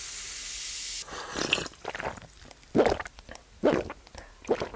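Liquid pouring steadily and cutting off about a second in, followed by about five short, loud wet squelches roughly a second apart, from the yeolmu kimchi broth and noodles being handled.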